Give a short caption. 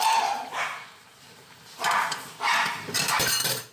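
A dog barking several times.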